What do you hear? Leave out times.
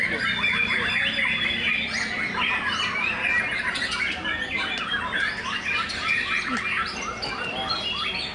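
Young white-rumped shamas (murai batu) in hanging contest cages singing together, a dense, unbroken chorus of quick rising and falling notes from many birds at once.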